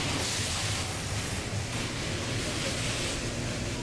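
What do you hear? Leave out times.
Automatic train washer spraying water over the body and windows of an ET127 series electric train, heard from inside the car: a hiss of water that swells and fades in about five surges as the spray passes, over the train's steady low hum.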